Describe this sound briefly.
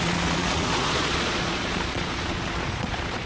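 Steady rain falling.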